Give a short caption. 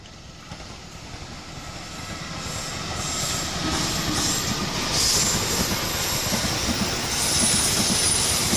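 Diesel-hauled passenger train passing close on a curve.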